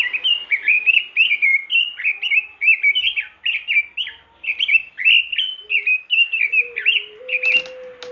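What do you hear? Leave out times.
Red-billed leiothrix (Pekin robin) singing vigorously: long runs of rapid, jagged chirping notes, broken by short pauses.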